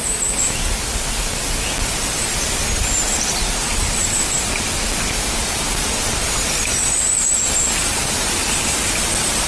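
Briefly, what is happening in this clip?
Loud, steady rush of wind on the microphone, with a low rumble.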